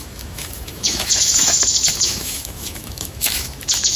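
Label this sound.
trill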